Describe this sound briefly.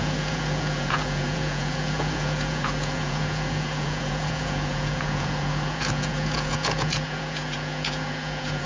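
Resin-bonded core sand being pressed by hand into a small plastic 3D-printed core box.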